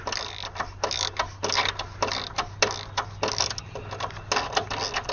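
Half-inch socket ratchet wrench clicking in short, uneven strokes, a few clicks a second, as it turns a thread-cutting bolt to cut threads in a hole in the sheet metal.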